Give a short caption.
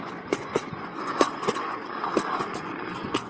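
RipStik caster board's wheels rolling over concrete sidewalk.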